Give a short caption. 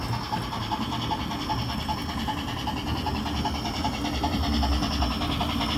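Brass O scale model of a 2-6-2+2-6-2 NGG16 Garratt steam locomotive running along the track.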